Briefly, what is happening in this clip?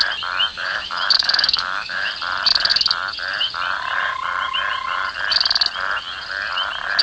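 A breeding chorus of several kinds of frogs calling together at a pond: dense rapid clicking under many quick rising chirps.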